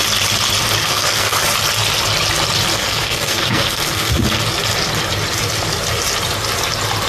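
Battered pakoras deep-frying in a pan of hot oil: a steady, dense sizzle and crackle of bubbling oil, with a couple of brief knocks near the middle.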